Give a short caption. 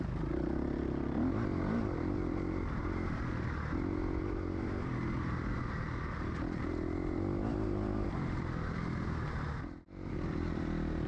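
Enduro motorcycle engine running continuously at riding loudness.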